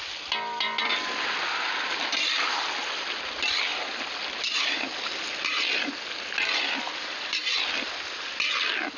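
Diced raw potatoes going into hot oil and tomato gravy in a large metal kadai and sizzling, with a ringing metal clink about half a second in. A long metal ladle then scrapes and stirs the pan, with a sharp stroke roughly once a second over the sizzle.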